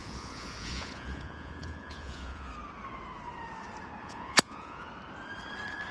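An emergency vehicle's siren wails, its pitch sliding slowly up, down and up again. A single sharp click cuts through about halfway through.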